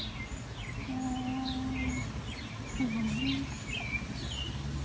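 Outdoor ambience with small birds chirping on and off, over a steady low background rumble. About half a second in, a low hum is held for about a second, and a short dipping hum follows near the middle.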